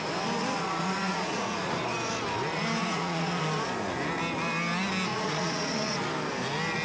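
Several large-scale radio-controlled F1 cars racing, with a number of engines at different pitches rising and falling together as the cars accelerate, brake and pass.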